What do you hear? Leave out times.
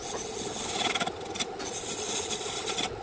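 Wood lathe spinning with a steady hum while a hand-held turning chisel cuts into the wood, giving rough, uneven scraping and rasping with frequent short catches.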